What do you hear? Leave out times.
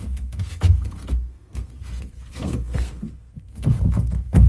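Irregular knocks, rubs and low thuds of a handheld camera being moved and bumped around a cramped boat engine bay; the engine is not running.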